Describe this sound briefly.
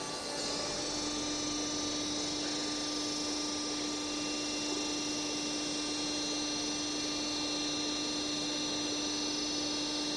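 Trumpf Trumatic 120 Rotation turret punch press switched on and idling with a steady hum, not punching.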